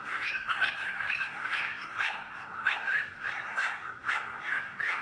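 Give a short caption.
A golden retriever puppy whimpering in short, rising-and-falling cries.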